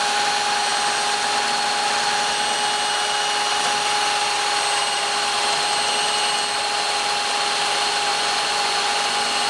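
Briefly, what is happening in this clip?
Power drill running steadily, turning an inside pipe cutter inside a PVC pipe to cut it from within, with the blade scraping against the plastic.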